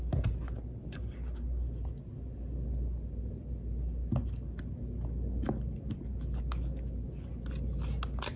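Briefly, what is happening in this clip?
Clicks and knocks from a Panasonic RQ-SX50 cassette player being picked up and handled, the last ones as its cassette door is opened.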